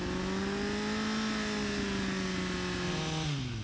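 Kawasaki motorcycle engine with a twin-tube Laser aftermarket exhaust held at a steady 5000 rpm for a static sound-level test. It drops back toward idle near the end as the throttle is released.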